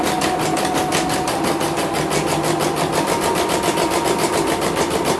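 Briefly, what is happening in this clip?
CNY portable computerized embroidery machine stitching a design: a rapid, even needle rattle over a steady motor whine whose pitch steps a couple of times as the hoop moves. It runs smoothly without stopping or thread breaks, the sign of a machine working properly after repair.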